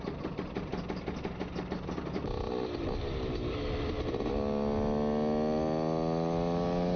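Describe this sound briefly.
TM SMR 125 fuel-injected two-stroke single-cylinder supermoto engine pulling hard under way.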